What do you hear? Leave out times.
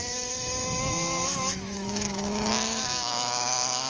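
Small two-stroke petrol engines of 1/5-scale HPI Baja RC cars (26cc) revving hard and easing off again and again, their pitch climbing as they accelerate and falling as they back off.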